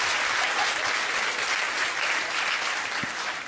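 Audience applauding, the clapping slowly dying away toward the end.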